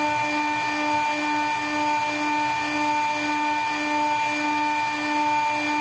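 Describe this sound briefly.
CNC milling machine's spindle and end mill cutting a metal plate under flood coolant.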